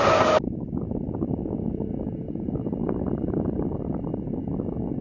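Railway wagon rolling along the track: a loud, hissing burst for about the first half-second, then a steady rumble and clatter of the wheels on the rails.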